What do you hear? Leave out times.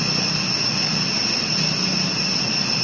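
Steady, high-pitched insect drone held on one unchanging tone, over a low, even rumble of outdoor background noise.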